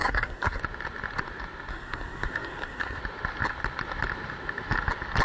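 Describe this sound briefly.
Skis scraping and chattering over packed snow during a descent, heard through a body-worn camera, with many sharp scrapes and knocks.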